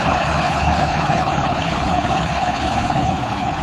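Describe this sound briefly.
Massey Ferguson 385 tractors' diesel engines running steadily under load, hauling a heavily loaded sugarcane trolley.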